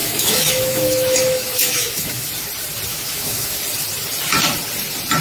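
Potato wedges sizzling in hot oil in a kadai, with a metal spatula scraping and knocking against the pan several times as they are turned. The strokes are loudest near the end.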